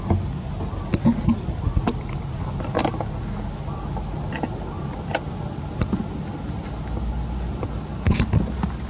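Baby macaque biting and chewing fruit close up: sharp, wet clicks and smacks in irregular bunches, the loudest pair near the end, over a steady low background noise.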